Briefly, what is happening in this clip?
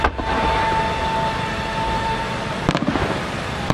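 Large Japanese aerial firework shells bursting.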